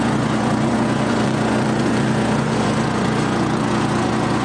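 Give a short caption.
A 1999 Murray rear-engine rider's 12 hp Briggs & Stratton Industrial/Commercial engine running steadily as the mower drives across the grass mowing.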